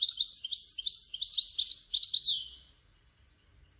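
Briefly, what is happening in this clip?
European goldfinch singing.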